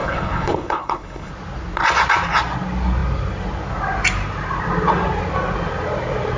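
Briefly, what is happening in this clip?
Small cardboard product box handled in the hands.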